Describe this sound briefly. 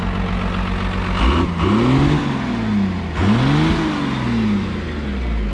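The 12-valve Cummins diesel in a lifted Ford Excursion runs steadily as the truck moves.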